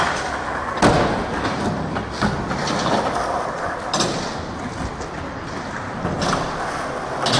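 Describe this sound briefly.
Skateboards rolling on a concrete floor, with repeated sharp clacks and thuds of boards hitting the ground and a board sliding along a metal handrail.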